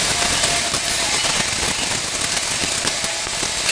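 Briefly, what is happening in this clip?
Gloved hand rubbing and dabbing wet black tile grout onto carved styrofoam rock.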